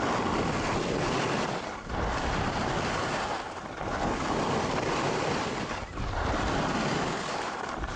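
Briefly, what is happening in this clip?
Skis sliding and hissing over snow with wind rushing on the microphone during a downhill run.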